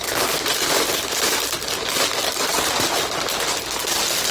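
Clear plastic packaging sleeve crinkling and crackling as it is handled and opened around a folded t-shirt and its cardboard backing, a continuous run of crackles.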